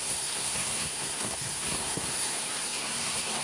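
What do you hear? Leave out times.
Large vertical band saw running and ripping a log lengthwise: a steady, continuous high hiss from the blade cutting wood over the low, even hum of the machine's drive.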